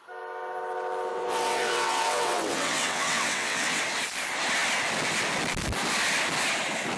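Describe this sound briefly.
Amtrak Northeast Regional train sounding its multi-note horn as it approaches.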